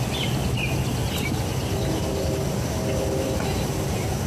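Tennis balls struck with rackets on a grass court: three sharp pocks, the first, about a third of half a second in, the loudest, then two more near the end.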